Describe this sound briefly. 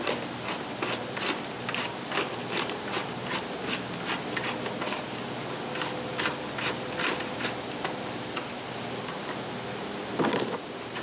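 Small irregular clicks and taps of a hand screwdriver working screws into a plastic licence-plate frame holding a backup camera.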